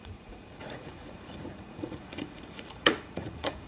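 Soft scattered clicks and taps of fingers handling small plastic and carbon parts on a drone frame, with two sharper clicks about three seconds in.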